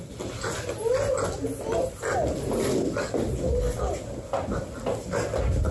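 Young performers' voices making short, sliding whimpering and animal-like cries, several in a row.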